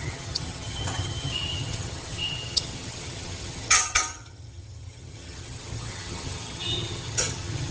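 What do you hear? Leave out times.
Cumin seeds and sliced garlic sizzling in hot ghee in a stainless steel kadhai, tempering for a tadka.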